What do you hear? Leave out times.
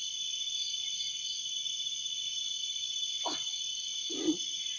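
Night chorus of crickets and other insects: a steady high-pitched trilling in several tones.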